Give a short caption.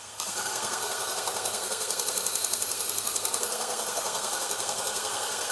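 Robert Sorby ProEdge belt linisher switched on and running.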